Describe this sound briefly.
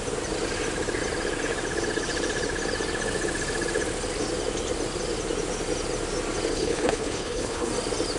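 Dusk bush ambience: a steady chorus of frogs and insects with a fast high cricket-like pulsing.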